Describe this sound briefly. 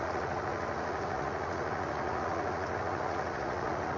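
Concrete mixer's engine running steadily as the drum turns.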